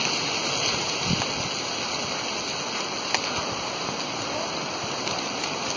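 Steady rushing wind noise outdoors, with a few faint clicks.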